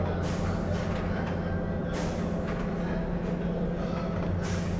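A steady low mechanical hum with loud bursts of hiss laid over it: one starts about half a second in and lasts nearly two seconds, and another starts near the end.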